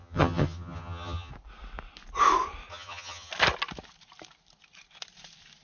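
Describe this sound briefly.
A few scattered knocks and thumps.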